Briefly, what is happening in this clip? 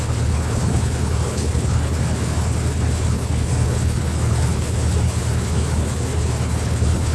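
Passenger speedboat's engine running steadily at cruising speed, a loud low drone, with water rushing past the hull and wind.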